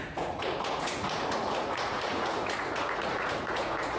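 A group of people clapping their hands in applause, starting a moment in and keeping up steadily.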